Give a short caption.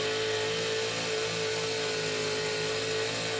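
A pulling pickup truck's engine under full load while dragging the weight-transfer sled.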